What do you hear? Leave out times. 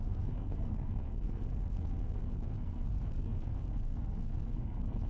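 Steady low rumble of road and engine noise inside a car driving along a highway, with no distinct events.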